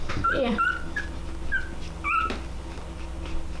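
English bulldog whimpering: a run of about five short, high squeaks over the first two and a half seconds, with a sharp click about two and a half seconds in.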